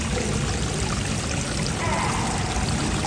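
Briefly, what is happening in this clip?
Water pouring steadily from a pipe over rocks into a small pool, a continuous splashing trickle.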